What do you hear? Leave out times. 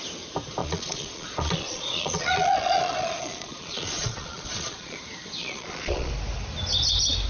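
Soft clicks and taps as cookies are pressed into desiccated coconut and set down on a ceramic plate, with birds chirping in the background.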